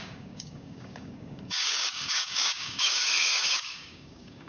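Compressed-air blow gun hissing in a few short blasts starting about two seconds in, then one longer blast of almost a second, blowing the metal chips out of a freshly tapped head stud hole in an engine block.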